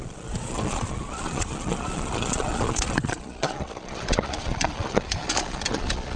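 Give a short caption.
Trek Powerfly FS 9 electric mountain bike riding over a rocky dirt trail: tyres crunching on stones and the bike rattling and knocking over bumps, under steady wind noise on the microphone.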